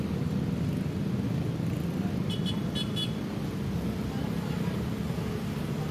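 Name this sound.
car horn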